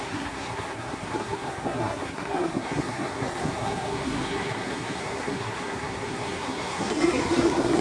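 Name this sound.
wind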